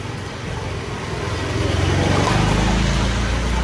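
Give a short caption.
A motorbike engine passing close by.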